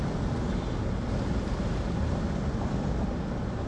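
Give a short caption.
Steady rumble of a car driving on a road: engine and tyre noise, heaviest in the low end and unchanging throughout.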